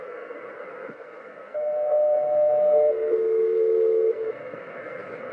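Kenwood TS-450S HF receiver on upper sideband hissing with band noise. About two seconds in, a SELCAL call comes through: a higher pair of steady tones sounding together for about a second and a half, then a lower pair. This is the two-tone-pair code that an HF air traffic control ground station sends to call one particular aircraft.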